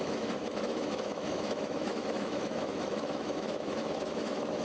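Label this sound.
milling machine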